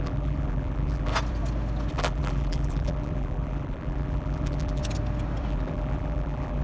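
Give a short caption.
Steel bearing parts being scrubbed with steel wool in a basin of dirty cleaning liquid.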